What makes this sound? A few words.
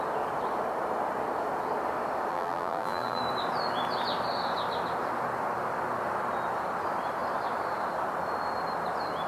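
bird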